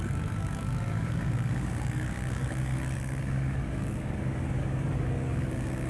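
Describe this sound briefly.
International 523 tractor's diesel engine working hard at full throttle while it pulls a weight-transfer sled.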